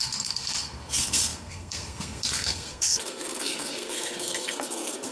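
Aerosol spray paint can spraying: several short hissing bursts, then a fainter, steadier hiss from about three seconds in.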